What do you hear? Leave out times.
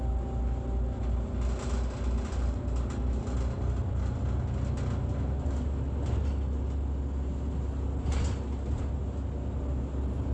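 The IVECO Cursor 8 diesel of an Irisbus Citelis 18 articulated bus, heard from inside the cabin, running with a steady low rumble.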